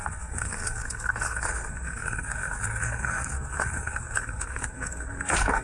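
Hands handling a clear plastic blister pack, with scattered light crinkles and clicks of the plastic over a steady low hum, and one louder crunch near the end.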